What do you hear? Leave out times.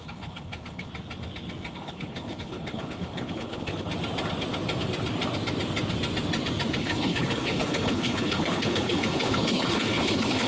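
A 2.5-inch scale wood-fired live steam locomotive running on 7.5-inch gauge track inside a tunnel: rapid, even exhaust beats and wheel clatter, growing louder as it approaches and passes.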